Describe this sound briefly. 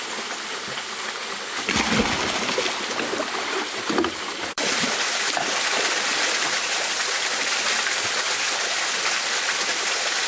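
Steady rush of stream water and a small waterfall.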